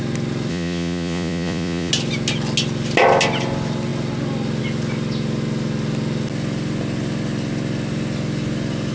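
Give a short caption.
Kitchen knife scraping and working raw fish flesh on a foil-covered surface.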